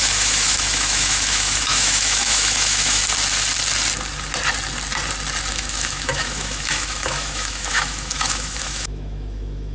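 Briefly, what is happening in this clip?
Chicken pieces sizzling in oil and sauce in a nonstick frying pan, with a few sharp clicks as a metal fork turns them against the pan.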